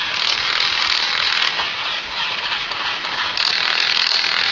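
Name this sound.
toy motor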